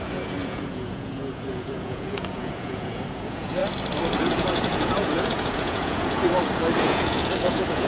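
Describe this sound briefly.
Outdoor street ambience: indistinct chatter of passers-by.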